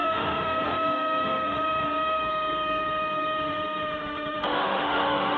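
Electric motor and propeller of a small RC flying wing, heard from a camera mounted on the wing: a steady high whine, with wind rushing over the airframe. Near the end the whine suddenly drops lower in pitch and the wind rush grows louder.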